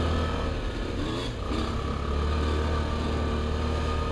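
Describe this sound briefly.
ATV engine running under throttle on a rough trail, its pitch rising and falling with the throttle.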